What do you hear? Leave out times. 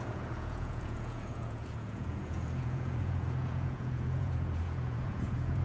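A motor running steadily with a low drone, over a general wash of outdoor traffic noise.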